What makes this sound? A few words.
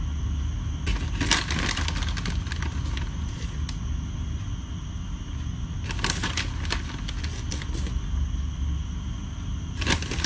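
plastic bag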